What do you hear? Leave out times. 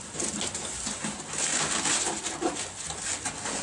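Fabric and a padded shelf panel rustling and scraping in irregular bursts as the panel is pushed and worked into a soft-sided bag, with its Velcro-edged sides rubbing against the bag's walls.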